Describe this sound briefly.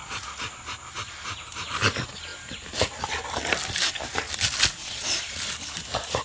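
Pit bull-type dog tearing the fibrous husk off a coconut with its teeth, with many short ripping and crunching cracks. The dog pants between bites.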